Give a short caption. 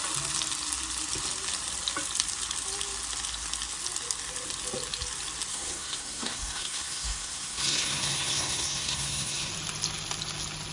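Grated-pumpkin fritters frying in oil in a frying pan: a steady sizzle with fine crackling, and a few sharp clicks of a fork against the pan.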